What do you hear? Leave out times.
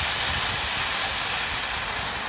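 Waterfall rushing.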